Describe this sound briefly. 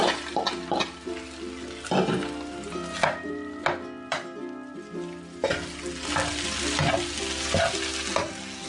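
Fried rice sizzling in a hot oiled frying pan as a spatula stirs and breaks up the cooked rice and scrambled egg, with repeated irregular knocks and scrapes of the spatula against the pan.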